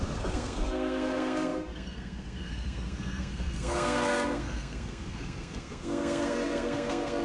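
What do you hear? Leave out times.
Train air horn sounding a chord of several notes.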